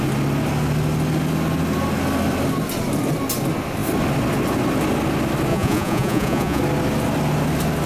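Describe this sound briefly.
Inside the cabin of a Mitsubishi Fuso Aero Midi MK bus, its 6M61 six-cylinder diesel engine running under way.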